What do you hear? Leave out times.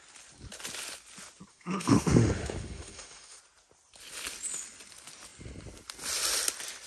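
Rustling of leaves and brambles and footsteps through undergrowth, in short bursts.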